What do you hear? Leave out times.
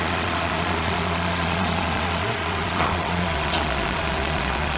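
Engine of a boat travel lift running steadily while it carries and lowers a sailboat in its slings.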